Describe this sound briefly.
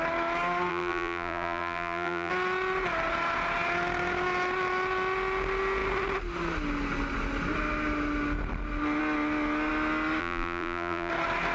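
Engine of a Gloria C8F single-seater racing car at speed, heard from the cockpit: the pitch climbs steadily and drops sharply at each gear change.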